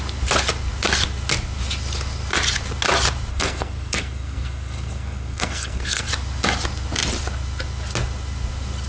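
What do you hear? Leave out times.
A deck of oracle cards being shuffled overhand by hand, the cards tapping and slapping against each other in many short, irregular clicks.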